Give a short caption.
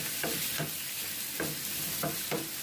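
Squid and bell peppers sizzling in hot oil in a frying pan.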